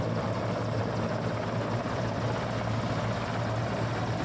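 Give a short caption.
Mil Mi-17 helicopter's twin turboshaft engines and main and tail rotors running loud and steady as it settles from a low hover onto the ground and keeps running there.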